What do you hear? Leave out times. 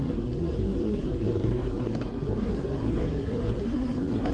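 2001 Yamaha R1's inline-four engine running on the road, its pitch stepping and gliding up and down with the throttle and gear changes, under heavy wind noise on the microphone.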